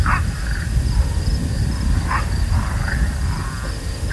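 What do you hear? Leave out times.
Wind rumbling on the microphone.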